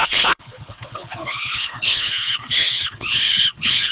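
A loud chattering, laughter-like sound cuts off under half a second in. A small motorcycle engine then idles with a regular low pulse, and from about one and a half seconds in, short rasping, hissy cries repeat a couple of times a second.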